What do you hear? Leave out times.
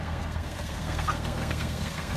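2012 Hitachi ZX27U mini excavator's 27-horsepower diesel engine running steadily while the machine swings.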